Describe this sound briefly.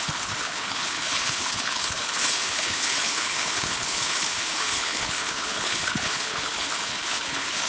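Chicken leg pieces sizzling on a wire grill over glowing embers: a steady hiss with scattered crackles and pops from the fire.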